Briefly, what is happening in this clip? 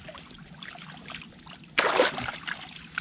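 Shallow creek water splashing and sloshing as a person wades and works their hands in it, in irregular bursts.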